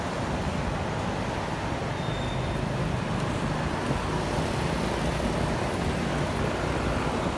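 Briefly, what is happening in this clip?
Steady city road traffic heard from a vehicle moving through it: a continuous low engine and tyre rumble with the noise of surrounding cars, vans and motorbikes.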